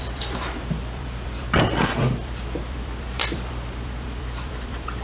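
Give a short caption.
Two sharp clicks of hand tools and test leads being handled on a workbench.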